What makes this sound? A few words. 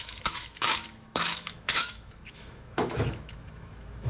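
spatula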